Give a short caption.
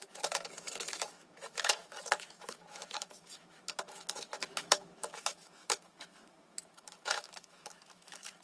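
Irregular light clicks, taps and scrapes of hands handling, pressing and fitting small cut card model parts on a cutting mat.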